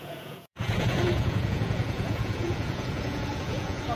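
A faint fading tail, then a brief dropout under a second in, followed by a steady low rumbling noise with no clear rhythm.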